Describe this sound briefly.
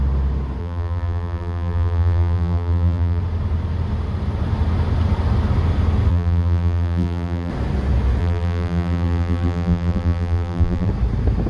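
Cessna 150's four-cylinder engine and propeller running, heard from inside the cabin over steady airflow noise while descending to land.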